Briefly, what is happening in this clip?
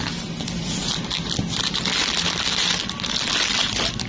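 Cardboard box being handled and pulled open, with the plastic sachets packed inside rustling and crinkling in irregular crackles and a couple of sharp snaps, over a steady low hum.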